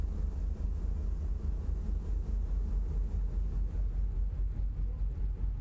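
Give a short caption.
Ferry's engine exhaust from the funnel: a steady, deep rumble.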